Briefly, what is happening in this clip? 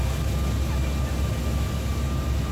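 Steady airliner cabin noise on final approach: a low rumble of engines and airflow with a thin, constant whine above it.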